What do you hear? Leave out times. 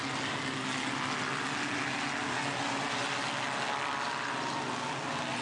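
A pack of stock cars racing on an oval track: many engines running hard together as a continuous drone of overlapping engine notes that rise and fall a little as cars pass.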